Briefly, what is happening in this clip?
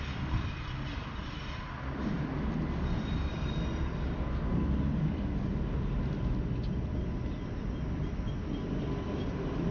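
Yellow Budapest trams running on curved street track with a low rumble.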